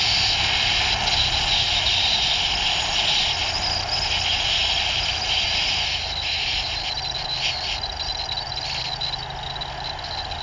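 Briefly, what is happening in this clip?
Ducati GT1000's air-cooled L-twin engine running while the motorcycle is ridden, under a steady, loud rush of wind and road noise.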